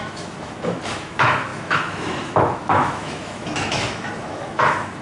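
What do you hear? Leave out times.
Serving spoon clinking and scraping against a metal cooking pot as food is ladled out onto a plate: a string of irregular sharp clinks, some much louder than others.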